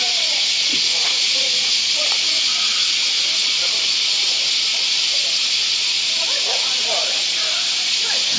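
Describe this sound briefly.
A loud, steady cicada chorus: an unbroken high buzzing hiss that holds at one level throughout. Faint voices of people talking lie underneath.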